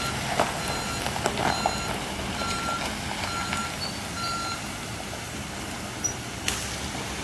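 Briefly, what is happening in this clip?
Ford F-150's 5.0 L V8 running as the pickup drives slowly across gravel.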